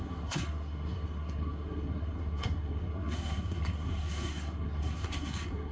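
Hands handling rice paper wrappers and a wooden plate on a wooden chopping board: a sharp click about half a second in, a lighter tap later, then soft rustling, over a steady low hum.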